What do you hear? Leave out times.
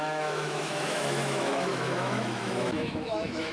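Several rallycross car engines racing on a gravel track, their pitch rising and falling as the drivers rev through the corners and change gear.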